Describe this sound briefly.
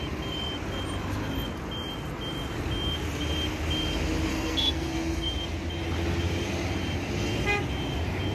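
Pedestrian crossing signal beeping.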